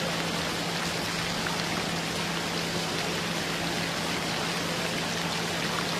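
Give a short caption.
Steady, even hiss of falling water, with a faint low hum underneath.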